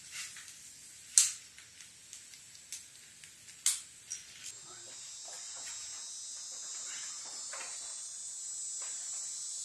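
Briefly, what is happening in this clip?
A few sharp clicks and knocks.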